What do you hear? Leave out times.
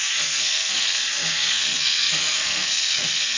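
Prussian P8 steam locomotive getting under way, steam hissing loudly and steadily from its open cylinder drain cocks.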